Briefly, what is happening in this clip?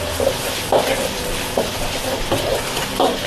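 Metal ladle scraping and clanking against a wok as chicken and egg are stir-fried in sizzling oil: a steady frying hiss with sharp clanks at irregular intervals.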